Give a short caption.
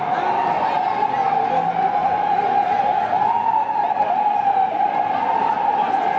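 Emergency vehicle siren wailing.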